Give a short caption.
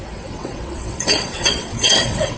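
Cutlery clinking against a plate while eating noodles: a few scattered clinks.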